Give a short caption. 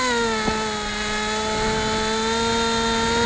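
Electric motor and propeller of a Dynam Snow Bird radio-controlled model plane whining in flight, heard from on board with wind rushing past. The pitch steps down and back up as the throttle changes.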